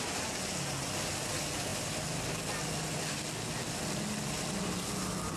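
Steaks frying in oil on a flat-top griddle, a steady sizzling hiss, with a low engine-like hum underneath from about half a second in.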